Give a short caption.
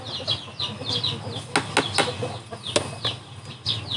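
Chickens in the background.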